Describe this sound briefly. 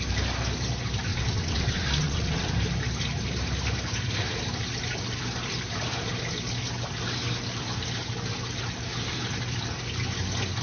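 Steady, faint trickle of running water over a low hum.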